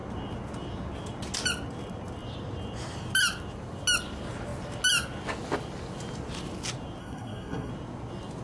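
A puppy's squeaky rubber ball squeezed in its jaws, giving four short, high squeaks with a wavering pitch over a few seconds.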